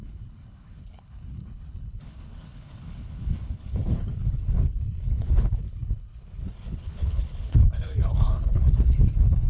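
Wind buffeting the microphone in gusts, a low rumble that grows louder from about three and a half seconds in.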